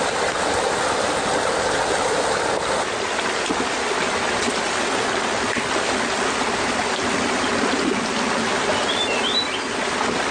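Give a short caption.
Shallow rocky stream and small cascade, water rushing steadily over the stones.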